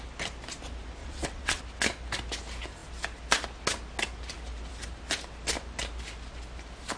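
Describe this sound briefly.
A tarot deck being shuffled by hand.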